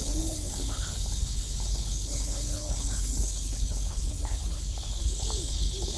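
Cicadas in the park trees keep up a steady, high-pitched drone, with a faint low rumble beneath.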